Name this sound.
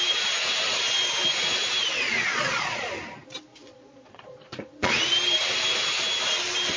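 miter saw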